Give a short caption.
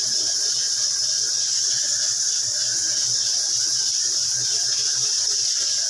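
Steady high-pitched hiss or whine with a low hum underneath, unchanging throughout with no distinct events.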